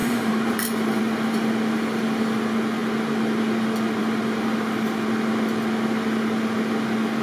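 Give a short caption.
TIG welding: a steady electrical hum with a hiss under it, broken by a few short sharp clicks.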